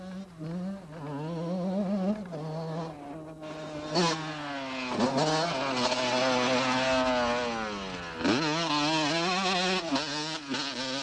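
Motocross bike engine revving hard, its pitch climbing and dropping with throttle and gear changes, loudest in the middle as the bike passes close.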